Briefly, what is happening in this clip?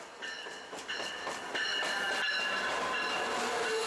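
Amtrak Piedmont diesel passenger train arriving at a station platform.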